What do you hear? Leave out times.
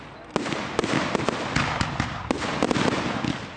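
Firework display with shells going off in quick succession: a dense, continuous barrage of sharp bangs and crackling.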